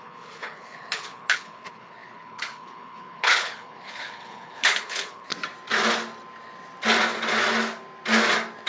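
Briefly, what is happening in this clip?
Net on a pole knocking and scraping against an aluminium stepladder.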